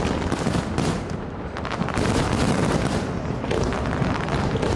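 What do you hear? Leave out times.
A fireworks display with shells bursting in rapid, overlapping succession, a near-continuous barrage of bangs.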